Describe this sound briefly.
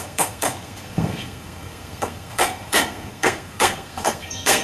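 Sharp metallic taps of a farrier's tools on a horse's hoof and shoe during shoeing, in short groups of two or three, more than a dozen in all.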